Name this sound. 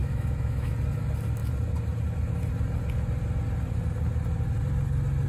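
vehicle engine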